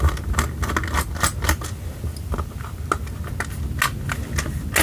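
Small screwdriver turning out screws from a plastic torch housing: scattered light clicks and ticks of the tool and plastic, with a few sharper clicks, the loudest near the end.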